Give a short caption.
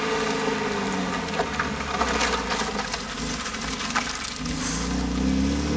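MGB roadster's four-cylinder engine revving up and easing off over and over as the car is driven hard between cones.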